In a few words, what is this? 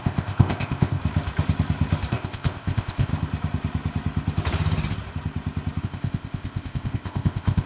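mini bike engine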